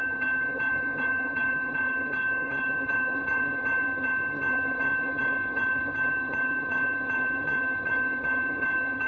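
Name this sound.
crossing bell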